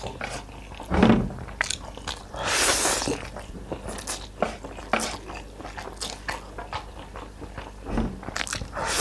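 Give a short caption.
Close-miked eating of spicy instant noodles: steady wet chewing with small clicks, broken by several long, loud slurps as mouthfuls of noodles are sucked in.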